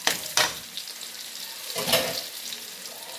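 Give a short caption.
Pork, garlic and onion sizzling in oil in a wok while a wooden spatula stirs, knocking and scraping against the pan.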